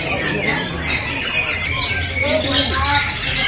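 Several caged white-rumped shamas (murai batu) singing at once in a contest: a dense tangle of short whistles and chirps, over the murmur of a crowd.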